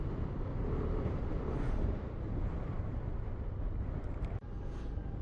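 Wind rushing over the microphone of a moving motorcycle, with the engine running underneath: a loud, steady roar of noise.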